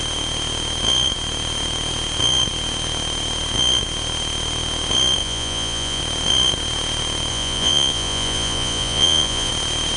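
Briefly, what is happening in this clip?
Cessna 162 Skycatcher's engine and propeller noise in the cabin in flight.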